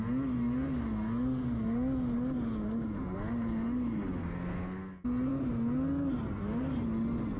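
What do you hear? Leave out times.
Ski-Doo turbocharged two-stroke snowmobile engine running hard under load in deep powder, its pitch rising and falling continuously as the throttle is worked.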